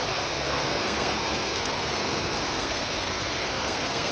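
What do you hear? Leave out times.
Heavy rain pouring steadily onto wet pavement, an even hiss.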